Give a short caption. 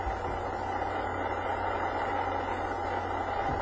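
Steady rushing roar of an Ariane 5 rocket at liftoff and early climb, its Vulcain main engine and two solid boosters firing, heard through the launch broadcast feed.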